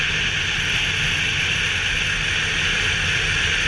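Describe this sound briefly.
Steady wind rush over the microphone on a moving motorcycle, with the low drone of a BMW R 1200 GS flat-twin engine holding an even cruise underneath.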